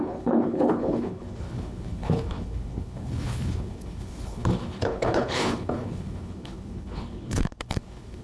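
Knocks and rustles of a fan motor, hammer and wires being handled on a wooden bench, then a few sharp clicks of a wall-board switch near the end as the series test lamp is switched on.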